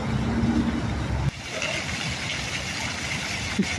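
Low rumble of a running engine that cuts off suddenly about one and a half seconds in, followed by steady background hiss and a couple of short, loud vocal sounds near the end.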